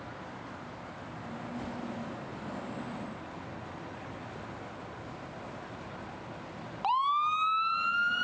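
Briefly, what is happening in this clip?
Street traffic noise.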